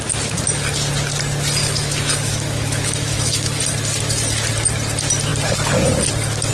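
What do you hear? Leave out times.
Puppies playing on stone paving, their paws pattering with scattered small clicks, over a steady low hum.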